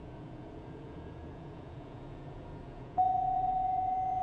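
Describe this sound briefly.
TBM 960's Pratt & Whitney PT6E-66XT turboprop spooling up during engine start, heard inside the cockpit: a steady whine with slowly rising tones.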